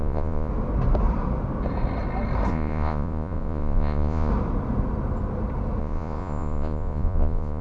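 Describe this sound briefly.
Car driving through city traffic, heard from inside the cabin through a dashcam microphone: a steady low rumble of road and engine noise.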